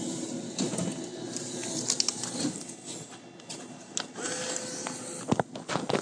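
Claw machine's motors whirring as the claw moves, with a cluster of sharp clicks and knocks about five and a half seconds in.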